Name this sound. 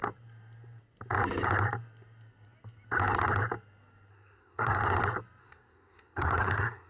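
airsoft gun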